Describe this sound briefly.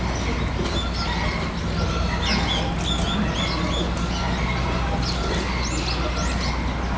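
Small birds chirping, short high calls scattered throughout over a steady low hum.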